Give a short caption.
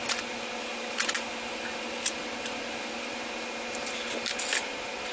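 Gundam plastic model kit runners being handled: scattered sharp plastic clicks and light clatter, about a dozen separate clicks, over a faint steady hum.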